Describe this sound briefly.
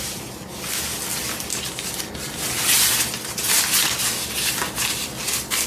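Rustling of a hair-styling cape's fabric as it is shaken out and turned over in the hands.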